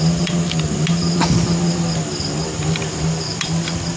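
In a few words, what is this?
lighter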